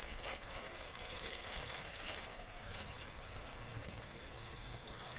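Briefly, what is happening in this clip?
Insects calling in one unbroken, steady high-pitched tone, with a few faint clicks.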